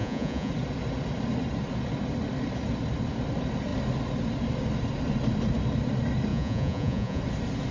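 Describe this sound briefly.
Double-stack intermodal freight train rolling past a grade crossing: a steady low rumble of wheels and cars on the rails, heard from inside a parked car.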